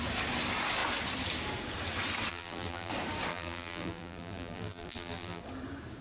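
Clear plastic sheet covering a tabletop model being handled, rustling and crinkling for about four seconds, then two sharp clicks a little after four and a half seconds in.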